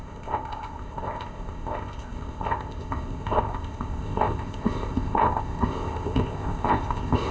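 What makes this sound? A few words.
swallowing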